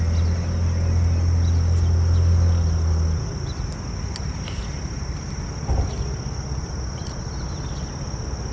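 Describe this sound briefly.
Steady high-pitched drone of insects.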